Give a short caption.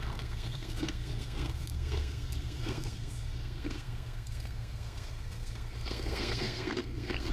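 Close-miked crunching of freezer frost as it is scraped up and bitten, a dense run of quick crisp crunches over a steady low hum.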